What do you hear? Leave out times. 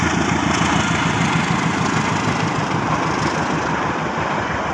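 A locomotive-hauled passenger train passing close by, with a steady rumble and clatter of wheels on the rails as the coaches go past.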